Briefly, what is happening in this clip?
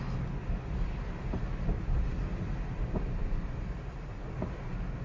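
Car driving in heavy rain, heard from inside: a steady low rumble of engine and road under an even hiss, with a few faint ticks scattered through it.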